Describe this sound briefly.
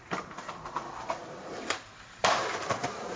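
Skateboard wheels rolling on concrete and getting louder, a brief gap.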